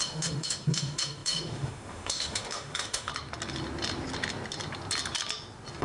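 Small metal clicks and clinks as a screw-in weight wrench and tiny toe and heel weights are handled on a TaylorMade R11S driver head during a weight swap. A louder knock comes about five and a half seconds in.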